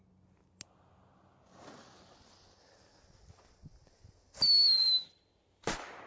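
Small whistling firecracker: its fuse hisses, then it gives a short, very loud shrill whistle that falls slightly in pitch, and under a second later ends in a sharp bang with a brief rumbling tail.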